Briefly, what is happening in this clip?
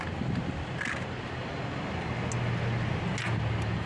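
Metal clicks and clinks of a spark plug socket and extension bar against the engine as spark plugs are threaded back into the cylinder head, a few sharp knocks spread through, over a low steady hum.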